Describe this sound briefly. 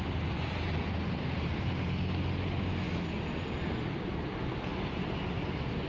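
City street traffic.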